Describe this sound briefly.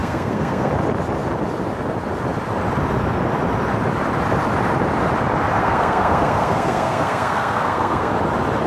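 Wind rushing over a roof-mounted camera's microphone, mixed with the car's tyre and road noise at highway speed.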